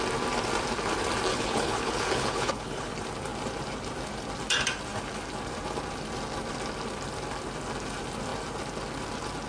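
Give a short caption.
Chapagetti instant noodles cooking in a pot of dark sauce, with a steady sizzle and wooden chopsticks stirring.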